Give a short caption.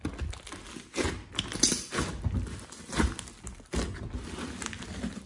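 Hands squeezing, stretching and folding a large lump of slime mixed with clay and glitter, giving irregular sticky clicks, crackles and pops.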